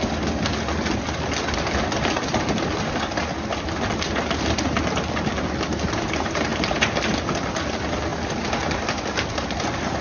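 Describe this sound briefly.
A fishing boat's engine running steadily under a continuous rush of water spray and splashing at the stern.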